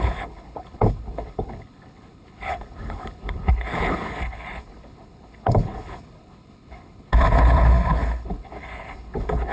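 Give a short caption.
Kayak being paddled in to shore: a few sharp knocks, likely the paddle striking the hull where the camera is mounted, and paddle splashes.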